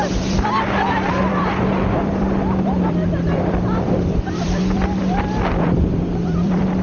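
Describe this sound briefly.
A towing speedboat's engine drones steadily, its pitch shifting slightly now and then, over rushing water spray and wind on the microphone. Riders laugh and shriek in scattered bursts.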